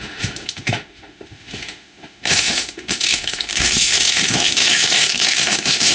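Shiny plastic-foil wrapper of an Adrenalyn XL trading card booster pack crinkling as it is handled and torn open. It starts about two and a half seconds in and runs dense and loud until just before the end. Before it there are only faint ticks of cards being handled.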